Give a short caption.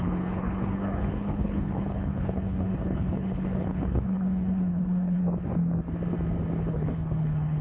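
Yamaha MT motorcycle's engine and exhaust while being ridden at a moderate cruise, the engine note rising and easing gently with the throttle, with wind rushing over the microphone.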